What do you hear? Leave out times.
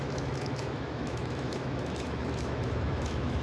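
Steady low hum and hiss with scattered light clicks.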